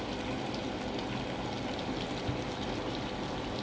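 Crab in coconut milk simmering in an aluminium pot: a steady bubbling hiss with faint scattered pops as the sauce cooks down.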